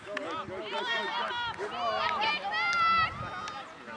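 Several high-pitched voices shouting and calling out over one another during field hockey play, with one long held call near the end. A few sharp clacks of field hockey sticks on the ball cut through the shouting.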